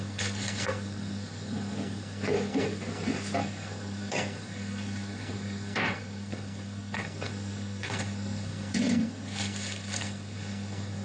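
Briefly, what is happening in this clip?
Kitchen knife knocking and cutting against a wooden cutting board while raw lamb trotters are trimmed: a dozen or so sharp knocks spread irregularly.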